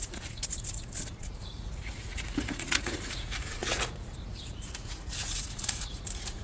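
Compost soil rustling, with light clicks and scrapes as small plastic cups filled with it are handled and set down on a stone worktop.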